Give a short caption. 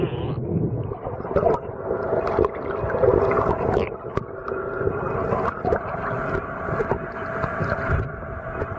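Muffled underwater sound picked up by an action camera in its waterproof housing.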